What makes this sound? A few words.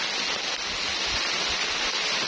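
rain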